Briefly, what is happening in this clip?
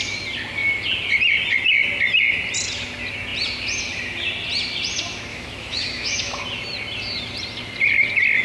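Small songbird singing.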